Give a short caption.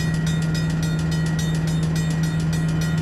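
Diesel switching locomotive running with a steady low hum, while railroad crossing bells keep ringing.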